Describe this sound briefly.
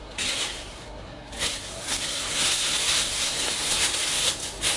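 Steel kitchen tongs clinking and scraping against stainless steel mixing bowls as raw chicken livers are picked out, with bursts of rustling from plastic wrap and paper towel. A steady kitchen hum runs underneath.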